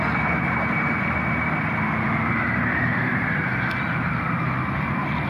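Emergency vehicle siren on a slow wail: its pitch rises through the first half and falls again through the second, over a steady rushing noise.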